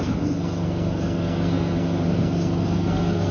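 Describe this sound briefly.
Stockholm metro C6 car's sliding doors closing.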